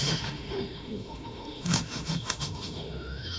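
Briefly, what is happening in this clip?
Skinned chicken being cut into pieces on a curved boti blade, giving a few sharp clicks and knocks.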